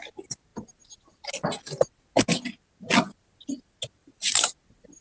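Irregular light clicks and taps of small objects handled on a desk, with a few sharper knocks about two seconds in and a short rustle near the end.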